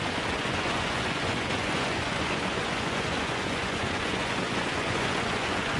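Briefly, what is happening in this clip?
A long string of firecrackers going off in one continuous, dense crackle at an even level.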